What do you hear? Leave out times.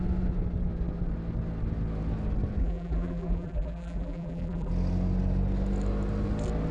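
Auto-rickshaw engine running under way, heard from on board.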